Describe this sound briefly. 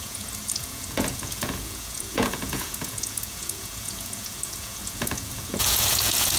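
Hands pressing and patting fish fillets into coconut flour in a metal tray, with soft scrapes and light clicks against the tray.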